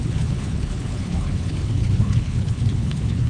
San Vicente, Antioquia, Colombia - The wind that shakes the Guaduas
Field record made in rural areas close to San Vicente, Antioquia, Colombia.
Guadua's trees been shaked by the wind.
Inner microphones Zoom H2n placed 1m over the ground.
XY mode.
15 September 2013, 10:36